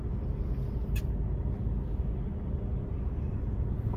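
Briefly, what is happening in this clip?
Steady low rumble of a car idling, heard from inside the cabin, with a few brief faint ticks.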